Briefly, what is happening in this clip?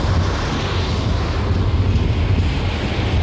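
Cars crossing a level crossing on a wet, slushy road: a low rumble under tyre hiss that swells as each car passes.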